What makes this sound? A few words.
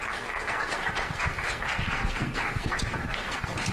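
applause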